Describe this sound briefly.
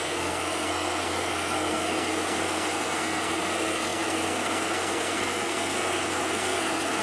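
Hino container truck's diesel engine labouring uphill under load, a steady low drone that grows slowly louder as the truck nears and passes.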